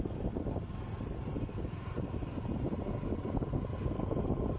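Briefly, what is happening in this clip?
Motorcycle riding along a road: the engine running steadily under a rough rush of wind and road noise on the microphone.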